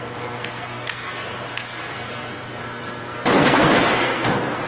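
A steady low hum with two sharp clicks, then a loud sudden crash about three and a half seconds in that dies away over about a second and a half.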